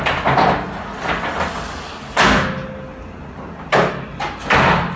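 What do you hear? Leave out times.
Frameless glass balcony panels rolling along their track as they are pushed by hand, with a light rolling rumble and repeated sharp knocks as the panels come to a stop.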